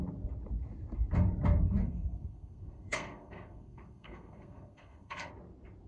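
A series of knocks and clicks as bolts and the under-step storage box are handled and fitted to the RV frame, with a few sharper hits near the middle.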